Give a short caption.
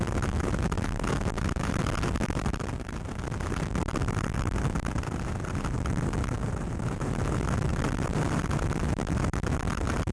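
Motorcycle engine running at road speed under heavy wind noise on the microphone, the engine note rising and falling a little.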